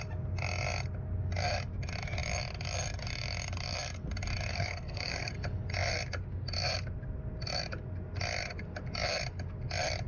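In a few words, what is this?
fishing reel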